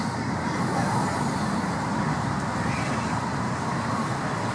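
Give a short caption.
Mallard ducks calling.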